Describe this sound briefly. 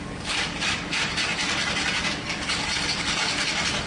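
Burnt toast being scraped to take off the charred surface.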